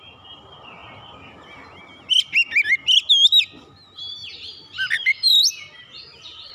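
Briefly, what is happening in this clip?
Oriental magpie-robin (kacer) singing: loud, varied whistled phrases with quick up-and-down sweeps in pitch, in bursts separated by short pauses.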